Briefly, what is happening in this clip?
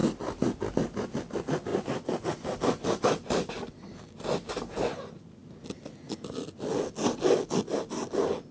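Kitchen knife sawing through a foam seat cushion in rapid back-and-forth strokes, in several bouts.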